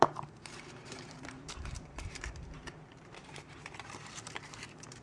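Foil wrapper crinkling and a hollow milk-chocolate Kinder Surprise egg cracking open, with one sharp snap about a quarter second in. Soft crinkles and small clicks follow as the plastic toy capsule is handled.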